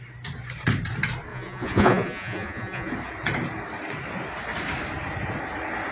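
A Tarumi Railway Hi-Mo 330 diesel railcar idling, its steady engine noise growing louder toward the end. A few sharp knocks come near the start, with a louder thump about one and a half seconds in.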